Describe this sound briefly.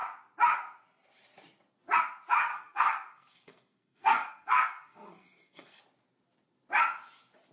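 Miniature Pinscher barking excitedly at a light-up toy car.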